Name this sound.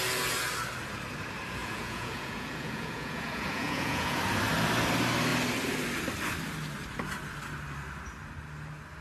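vehicle engine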